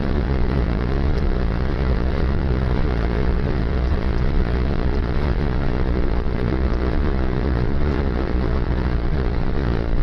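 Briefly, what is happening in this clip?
Steady drone of a car cruising at highway speed, heard from inside the cabin: tyre and road noise with a low engine hum.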